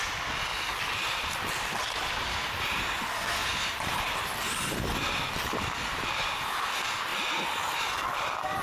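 Ice hockey play heard up close from a skater's helmet-mounted camera: skate blades scraping and carving the ice, with many short sharp knocks and clacks from sticks and puck.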